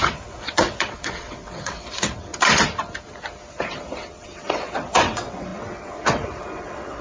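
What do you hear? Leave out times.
Plastic clacks and clicks of an OKI printer's front multipurpose tray being opened and set up, with paper handling as a large sheet of sticker media is laid in and pushed into the feed.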